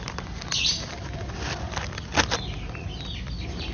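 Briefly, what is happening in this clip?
Chickens clucking and a rooster crowing, with a few sharp clicks from bonsai wire being wound and handled.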